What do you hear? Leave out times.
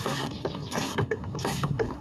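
Small hand ratchet with a 10 mm socket backing out the door panel's screws: repeated runs of quick pawl clicks.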